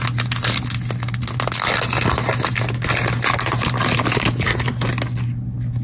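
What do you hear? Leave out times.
Baseball card pack wrapper being torn open and crinkled by hand.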